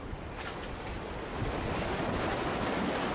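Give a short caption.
Sea waves washing in.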